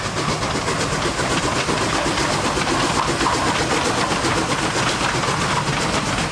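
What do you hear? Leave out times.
Steam-hauled passenger train running past.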